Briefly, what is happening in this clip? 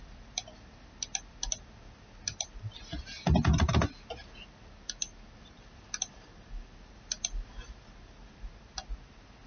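Computer keyboard typing and mouse clicks: scattered single clicks and short runs of keystrokes, with a few duller knocks along the way.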